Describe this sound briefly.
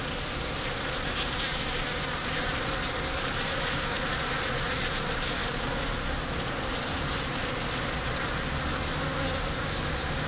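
Many bees buzzing steadily as they forage among the open flowers of an angel's trumpet shrub.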